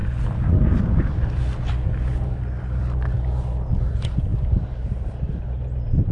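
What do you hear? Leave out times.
Steady low rumble of wind buffeting the microphone, with a few light clicks as a baitcasting rod and reel are worked.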